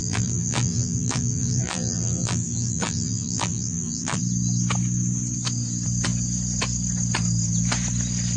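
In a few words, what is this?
hoe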